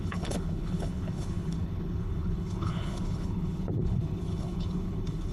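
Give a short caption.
Small metal clicks and clinks as a nut is worked onto a brass airline fitting by hand.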